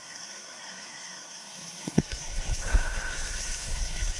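Hand shower running water onto the tiled shower floor, a faint steady hiss. A little over one and a half seconds in, loud rumbling and irregular knocks begin as the camera is picked up and carried.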